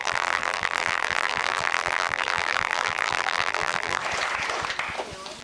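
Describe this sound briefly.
Audience giving a standing ovation.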